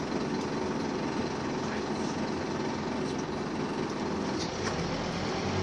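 Scania K230UB Omnilink single-deck bus heard from inside the saloon on the move: its nine-litre five-cylinder diesel engine running steadily under the cabin and road rumble. About four and a half seconds in, a deeper low hum from the engine comes in.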